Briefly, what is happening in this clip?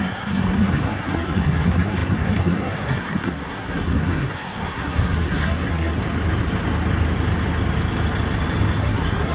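Semi-truck diesel engine idling steadily.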